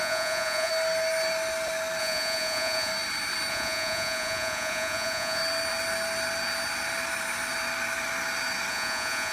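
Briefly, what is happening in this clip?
TACKLIFE 800 W ash vacuum running steadily as its nozzle sucks up fireplace ashes.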